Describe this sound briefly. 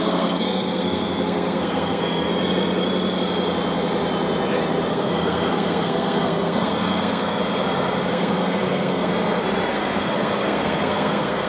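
Radio-controlled model trucks running: a steady mechanical drone with a high whine from the motors and gearing, changing abruptly a few times.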